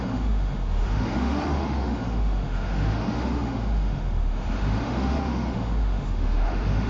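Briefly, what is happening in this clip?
Truck engine revved up and down over and over as the accelerator pedal is pressed and released.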